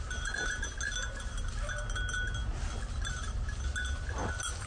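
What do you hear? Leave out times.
Bells on hunting dogs' collars ringing steadily as the dogs move about, with a few sharp knocks and rustles.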